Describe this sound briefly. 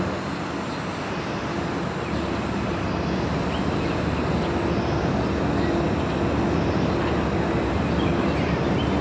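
Steady distant engine noise with a faint low hum, growing slowly louder.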